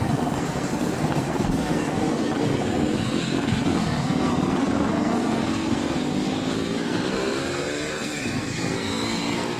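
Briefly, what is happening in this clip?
Motorcycle engine heard from the rider's seat, with heavy wind noise on the microphone.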